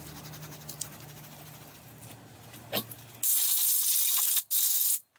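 Light scrubbing, steel wool on a carburetor's fuel inlet, over a low steady hum. About three and a half seconds in, a loud spray hiss comes in two bursts, together about a second and a half, as the carburetor is blown or sprayed clean.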